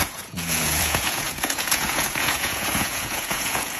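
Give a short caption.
Plastic bubble wrap crinkling and rustling as it is pulled off and handled, with many small crackles.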